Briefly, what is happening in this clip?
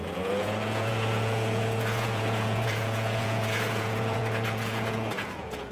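Gas leaf blower's small two-stroke engine running steadily at high speed.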